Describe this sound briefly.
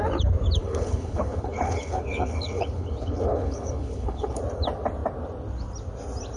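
A broody hen clucking low over her chicks, with the chicks' short, high, thin peeps.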